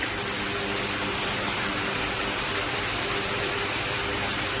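Steady, even hiss like rain or white noise, with a faint low hum underneath.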